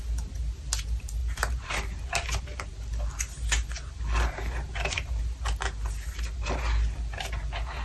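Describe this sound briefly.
Clear plastic binder pocket sleeves crinkling and rustling as the pages of a ring binder are turned by hand, with many small irregular clicks and taps, over a steady low hum.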